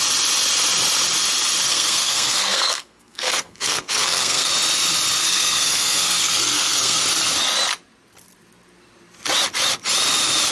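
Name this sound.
drill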